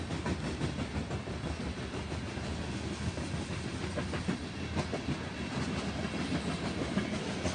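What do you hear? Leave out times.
Loaded coal train cars rolling past: a steady rumble of steel wheels on rail with a continuous clickety-clack of wheels over the rail joints.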